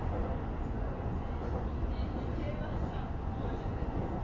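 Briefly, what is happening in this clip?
Sotetsu electric commuter train heard from inside the passenger car: a steady rumble of wheels on rail.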